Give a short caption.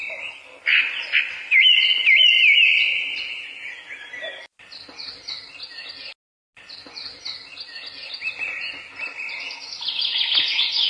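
Birds chirping and trilling in a recorded sound bed.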